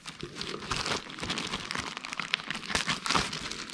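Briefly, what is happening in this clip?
Clear plastic bags crinkling as they are handled and lifted out of a cardboard box.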